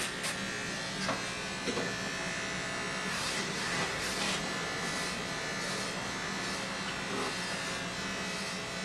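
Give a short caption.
Corded Remington electric hair clippers running with a steady, even buzz while cutting hair close to the scalp.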